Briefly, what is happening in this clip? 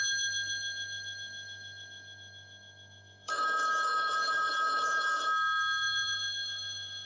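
Western Electric 500 rotary telephone's bells ringing in the American single-ring cadence.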